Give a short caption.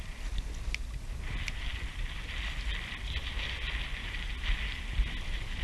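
Water rushing and splashing along a plastic fishing kayak's hull as a hooked stingray tows it, over a steady low rumble of wind buffeting the action camera's microphone.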